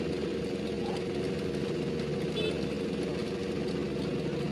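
A large passenger ship's diesel engines idling at the pier: a steady low hum with several held tones and no change in pace.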